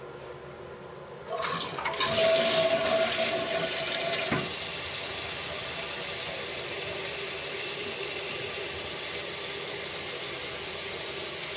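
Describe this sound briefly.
Toilet cistern with a dual-flush retrofit valve doing a water-saving half flush.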